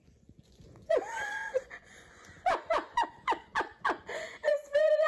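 Toddler laughing: a drawn-out high vocal sound about half a second in, then a quick run of short giggles, about three a second, ending in a longer held squeal.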